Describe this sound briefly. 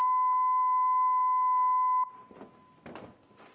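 Test tone from a test record played on a turntable through loudspeakers.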